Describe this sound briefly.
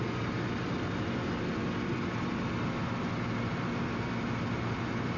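1990 Kaeser DS200 150-horsepower rotary screw air compressor running: a loud, steady mechanical hum from its electric motor and screw airend.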